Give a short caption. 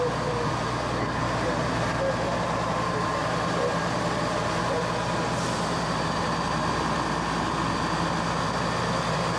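Steady hum of an FDNY aerial ladder truck's diesel engine idling.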